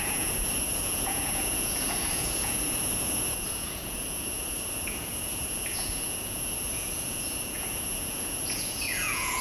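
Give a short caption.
Forest ambience.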